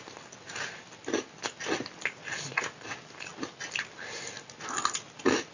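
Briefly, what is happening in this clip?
A person biting into and chewing a crisp round biscuit, many short crunches in irregular quick succession.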